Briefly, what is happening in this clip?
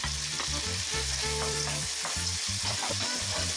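Diced onion, red bell pepper and peas sizzling in oil in a stone-coated frying pan while a wooden spoon stirs and scrapes them.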